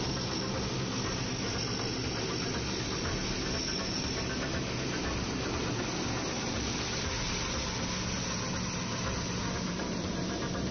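C-130 Hercules's four turboprop engines running on the flightline: a loud, steady drone with a constant low hum.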